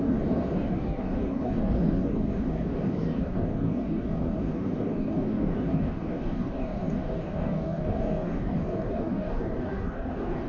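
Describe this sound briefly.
Tokyo Metro Tozai Line subway train with permanent-magnet synchronous motors running through the tunnel, heard from inside the car.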